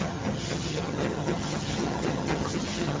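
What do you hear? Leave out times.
BR Standard Class 4MT 2-6-0 steam locomotive pulling away with a train, its exhaust chuffing in a steady rhythm that quickens and grows louder as it gathers speed and approaches.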